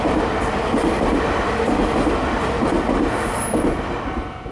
Deyu Rd., Pingzhen Dist., Taoyuan City - Railways
In the railway level road, Traffic sound, Train traveling through
Zoom H2n MS+XY